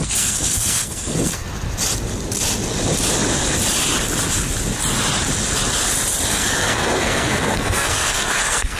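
Sea waves washing onto the shore, a steady rush of surf that swells louder late on and eases just before the end, with wind buffeting the microphone.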